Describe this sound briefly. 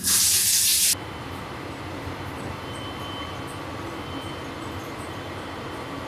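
Sunrise Izumo sleeper train, a 285 series electric multiple unit, running with a steady low rumble.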